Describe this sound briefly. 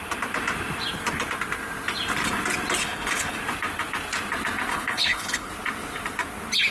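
House sparrow at a shiny metal downpipe.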